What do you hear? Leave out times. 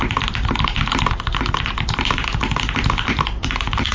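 Fast, continuous typing on a mechanical keyboard, played as a sound test of a "thocky" switch: deeper, duller keystrokes.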